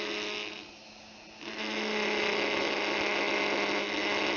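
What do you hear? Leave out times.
Reciprocating carving handpiece on a flexible-shaft power carver buzzing steadily as its small chisel cuts grooves into wood, a handpiece that only works when pressed against the wood.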